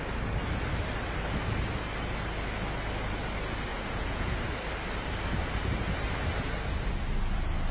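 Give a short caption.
A vehicle driving through a flooded road: a steady rush of water swishing against the tyres and body, with the engine running underneath.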